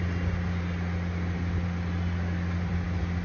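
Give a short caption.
A steady low mechanical hum, like a motor running in the room.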